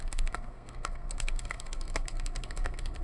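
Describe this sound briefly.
Mechanical keyboard typing on lubed NovelKey Cream linear switches in a KBD67mkii with a brass plate and PBT Cherry-profile keycaps.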